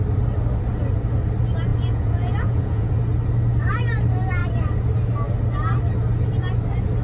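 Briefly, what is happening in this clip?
Sydney Metro train running at speed through a tunnel, heard from inside at the front: a steady, loud, low rumble of wheels on rail and the traction motors that holds an even level.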